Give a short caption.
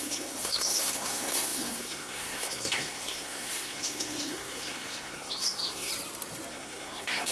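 Dry bamboo leaves and branches rustling as they are handled and set into a bamboo fence, loudest in a couple of bursts. Birds call over it.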